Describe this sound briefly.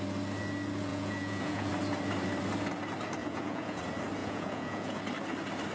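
Komatsu PC210LC crawler excavator travelling on its tracks: the diesel engine runs steadily under the regularly repeating high beep of its travel alarm.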